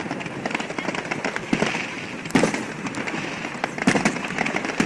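Fireworks display: shells and ground fountains going off in a dense run of cracks and pops, with louder bangs about two and a half and four seconds in.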